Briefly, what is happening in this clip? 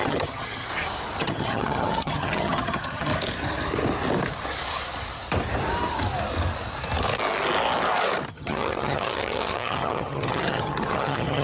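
Skateboard wheels rolling and carving around a skatepark bowl, a continuous rush, with several sharp clacks of the board and trucks hitting the surface.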